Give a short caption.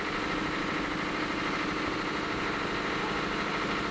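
Field generator set's engine running steadily, a continuous even hum.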